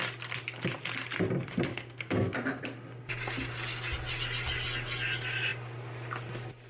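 A quick run of clicks and knocks from objects being handled for about three seconds, then a steady hiss for about two and a half seconds, over a constant low hum.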